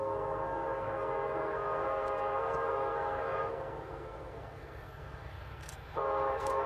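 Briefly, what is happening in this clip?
Diesel locomotive's multi-chime air horn: one long blast.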